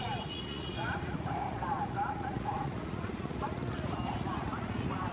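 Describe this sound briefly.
Motorbike traffic running past at close range, with people talking in the background.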